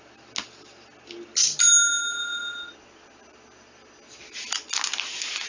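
A short bell-like notification ding about one and a half seconds in, its tones ringing on for about a second: an alert that an order has come in on the online store. Rustling and clicking handling noises follow in the last few seconds.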